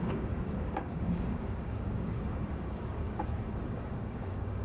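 A few faint clicks and taps of a T25 Torx driver and gloved hands on the plastic air filter housing, the sharpest a little over half a second in, over a steady low background rumble.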